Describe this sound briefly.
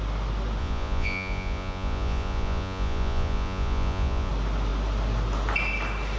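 Table tennis rallies.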